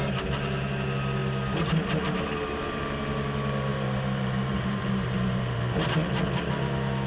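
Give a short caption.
In-car sound of a Radical SR3 RSX's 1340 cc four-cylinder engine as the car slows down.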